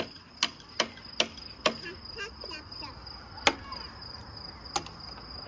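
A cricket chirring in one steady high trill. Seven sharp knocks at uneven intervals stand out above it, the loudest sounds here, with faint distant voices in between.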